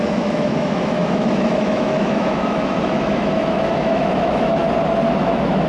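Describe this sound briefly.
Kobe Municipal Subway train with a Hitachi GTO-VVVF inverter pulling away from a standstill.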